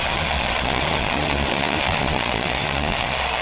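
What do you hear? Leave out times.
Jet engines of a twin-engine widebody airliner at takeoff power: a loud, steady roar through the takeoff roll and rotation into the climb, with a deep rumble that swells and fades.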